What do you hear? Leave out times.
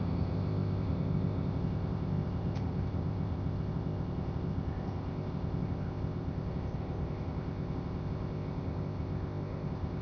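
Cabin noise of an Embraer 195LR in flight, heard inside beside its General Electric CF34-10E turbofan: a steady low rush of engine and airflow noise with a few steady whining tones above it.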